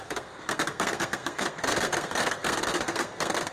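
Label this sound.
fireworks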